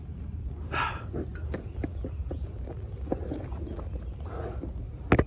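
Mountain bike on a dry dirt trail: a steady low rumble with scattered clicks and rattles, and one sharp knock near the end.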